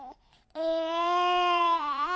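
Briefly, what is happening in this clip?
Baby crying.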